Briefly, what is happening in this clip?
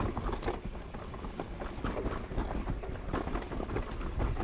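Mountain bike descending a dirt trail: tyres rolling over loose dirt and leaves, with a steady rattling clatter of chain and bike parts over rough ground that swells and eases with the terrain.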